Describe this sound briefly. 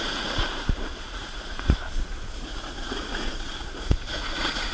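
Snowboard sliding and carving on packed snow: a continuous scraping hiss of the board on the snow with wind on the microphone, broken by a few short low thumps.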